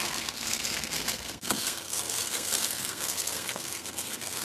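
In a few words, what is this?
plastic gloves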